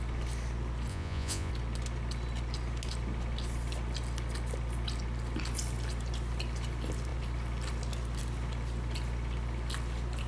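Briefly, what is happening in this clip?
Close-miked eating sounds: two people slurping and chewing noodles, with wet mouth sounds and light fork clicks, over a steady low hum.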